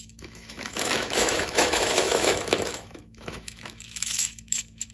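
Loose brass-cased ADI SS109 5.56 mm rifle cartridges clinking and rattling against each other as a hand digs through a plastic bag of them, the bag crinkling. A dense stretch of clinking for the first few seconds, then a few lighter clicks as the handful shifts in the hands.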